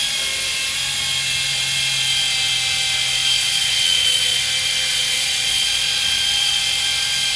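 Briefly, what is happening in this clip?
Cordless mini polisher running continuously, its small pad cutting the paintwork with compound: a steady high whine that drifts slightly in pitch as it is worked along the panel.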